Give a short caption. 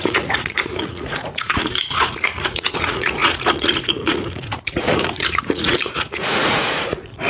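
A person eating close to the microphone: chewing a mouthful of fried dumpling and noodles, with dense wet clicks and smacks.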